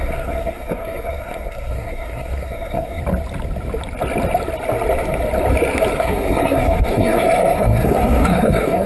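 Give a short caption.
Muffled sloshing and low rumble of water around a camera held underwater while people swim. The sound swells and fades.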